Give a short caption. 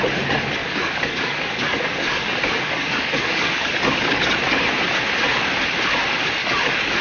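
A homemade mechanical gold-detector contraption running with a steady clattering, hissing noise.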